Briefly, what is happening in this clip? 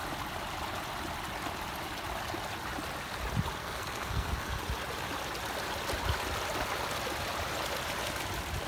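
Muddy water rushing steadily out of an unclogged culvert into a ditch, the steady rush of a cleared drain flowing freely.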